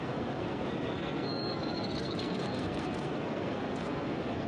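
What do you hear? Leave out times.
Steady rushing wash of ocean surf and wind, with a diesel freight train, a single EMD GP9 locomotive hauling four empty tank cars, rolling slowly away over a trestle and heard only faintly.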